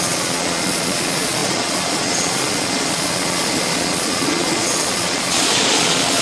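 Steady machinery noise of a beer-keg handling line, a constant whir and hiss with a faint hum. The hiss grows louder about five and a half seconds in.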